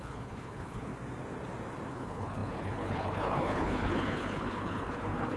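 Steady rumble of road traffic and a freight train passing, swelling about three and a half seconds in and then easing.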